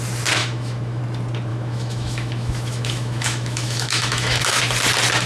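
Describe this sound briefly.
Hands handling an iPad Mini tablet and its cardboard box on a table.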